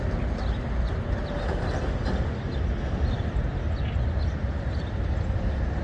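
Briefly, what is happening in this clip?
Steady low rumble of outdoor background noise, with faint short high chirps scattered through it.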